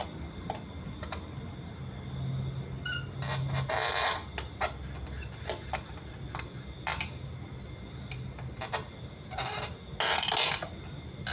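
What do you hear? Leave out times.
Scattered small clicks and a few brief scraping noises from hand work on a CRT TV's circuit board while a diode is desoldered with a soldering iron.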